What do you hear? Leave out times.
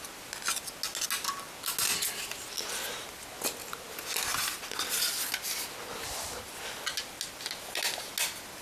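Scissors snipping, with many short, irregular sharp clicks from the floppy drive's small metal and plastic parts being handled.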